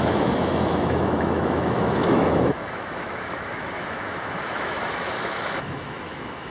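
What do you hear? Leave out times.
Surf washing and wind on the microphone, the noise changing abruptly several times.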